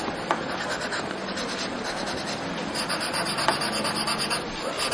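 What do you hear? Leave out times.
Graphite pencil scraping across drawing paper in rapid, short back-and-forth shading strokes, the broad side of the lead laying down hatching.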